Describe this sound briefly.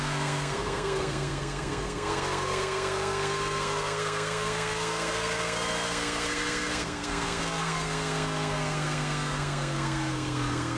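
Chevrolet Nova GTO race car's V8 engine heard from inside the cockpit at racing speed. Its pitch climbs under acceleration and drops sharply several times at gear changes and braking.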